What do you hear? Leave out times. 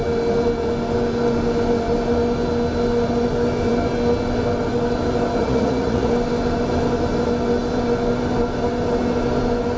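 Steady cockpit noise inside an Antonov An-225 Mriya taxiing on its six turbofans: a constant drone under two steady humming tones.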